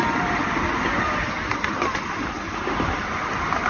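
Steady rumble of a 7¼-inch gauge ride-on miniature railway train running along its track, heard from an open passenger car.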